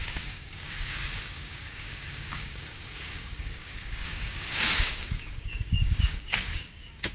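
Tall wild grass being gathered and cut by hand: stalks and leaves rustling, with a louder swish of leaves about five seconds in and a few sharp cracks of stalks near the end.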